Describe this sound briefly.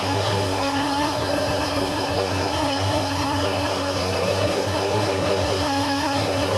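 Two 30cc two-stroke brush-cutter engines, a Mitsubishi TU33 and a Stihl FR3001, coupled drive shaft to drive shaft and running together at high speed, each pushing against the other. The drone holds one steady pitch with no change in speed.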